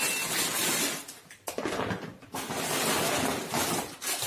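Plastic grocery bags and packaging rustling and crinkling as groceries are handled and pulled out of a reusable shopping bag, with a brief lull about one and a half seconds in.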